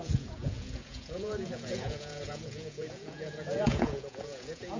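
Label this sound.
whistle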